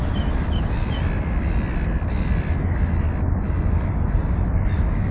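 Birds calling, with a quick run of short calls in the first second, over a steady low rumble.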